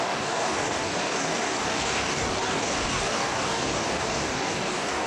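Steady rush of ocean surf.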